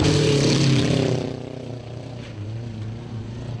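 Demolition derby car engines running, fading out about one and a half seconds in and leaving only a faint low hum.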